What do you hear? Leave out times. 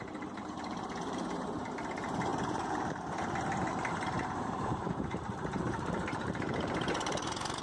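Massey Ferguson 1035 tractor's three-cylinder diesel engine running under load as it pulls a tine cultivator through tilled soil. It grows louder as the tractor passes close.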